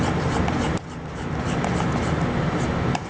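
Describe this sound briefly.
Batter being stirred in a stainless steel mixing bowl, with light clicks of the utensil against the bowl over a steady low hum.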